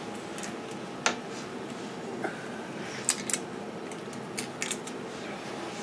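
Scattered small clicks and taps from hands working thin wood inlay stringing into a glued groove, the sharpest about a second in, over a steady low hum of shop room noise.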